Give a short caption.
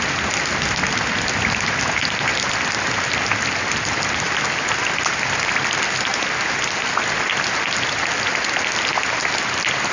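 Rain dripping into a shallow muddy puddle: a steady hiss of falling water with many small ticks of drops hitting the surface. The drops are heavy enough to raise bubbles on the water.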